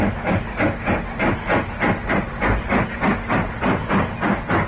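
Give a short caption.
Former Tralee and Dingle narrow-gauge steam tank locomotive hauling its train.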